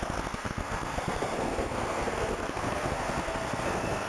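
A crowd applauding: many hands clapping densely and unevenly, with high wavering cheers over it about one and a half seconds in and again near the end.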